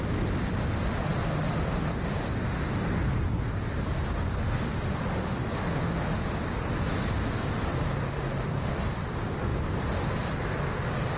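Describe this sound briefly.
Wind rushing over the microphone of a camera worn while going fast down a ski slope, with the hiss of sliding on packed snow: a loud, steady rush with no letup.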